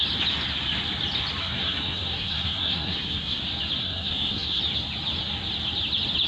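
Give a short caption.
A large flock of four-day-old chicks peeping without a break, a dense mass of high, short cheeps, with a faint steady hum underneath.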